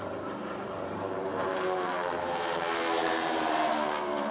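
Engines of a formation of aerobatic airplanes flying overhead, a loud drone that swells to its loudest about three to four seconds in, its pitch sliding as the planes pass.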